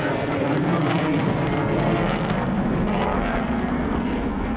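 A pair of F-16 fighter jets flying overhead: loud, steady jet engine noise that swells over the first second and then holds, with a rough crackle in it.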